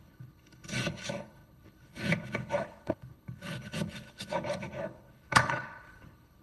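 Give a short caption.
A kitchen knife cutting through half a red onion on a wooden cutting board: three stretches of rasping, sawing strokes.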